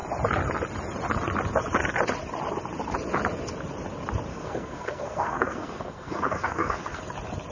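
Wind rushing over the camera microphone as a Onewheel rides a sandy dirt trail, with scattered short scrapes and rattles from the board's tyre rolling over the ground.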